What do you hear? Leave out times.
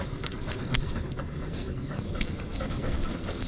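A dog panting heavily, heard very close from a camera strapped to its back.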